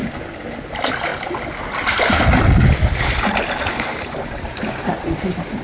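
Pool water splashing and lapping as two people swim, louder for a second or so about one and a half seconds in.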